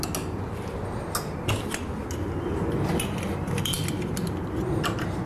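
Steel bulldog clips being opened and snapped onto the folded edge of a foam deck mat: a string of sharp clicks and metallic clinks over a steady low background rumble.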